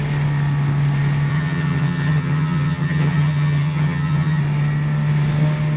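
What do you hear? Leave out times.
Outboard motor of a small inflatable boat running at a steady speed under way, a constant drone.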